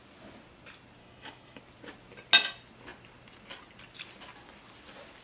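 Soft chewing and handling of food, with faint small clicks and one sharp clink of a metal fork against a plate about halfway through.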